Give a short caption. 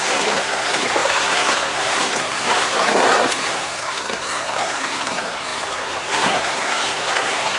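Lake water lapping against a boat hull.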